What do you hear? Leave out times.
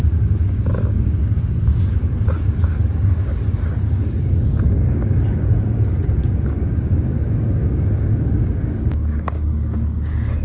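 Steady low rumble of road and engine noise inside a moving car's cabin, with a few brief clicks and rattles.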